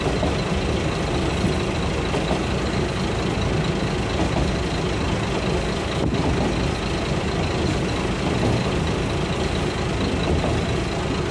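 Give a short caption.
Kashima Rinkai Railway 6000 series diesel railcar under way, heard from inside the passenger cabin: steady engine and wheel-on-rail rumble with light knocks now and then.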